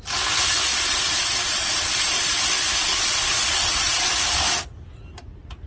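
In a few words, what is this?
power tool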